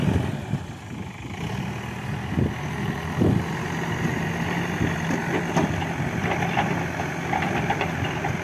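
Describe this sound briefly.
Escorts backhoe loader's diesel engine working as the front bucket pushes and levels loose soil.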